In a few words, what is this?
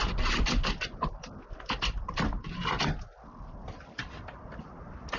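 power drill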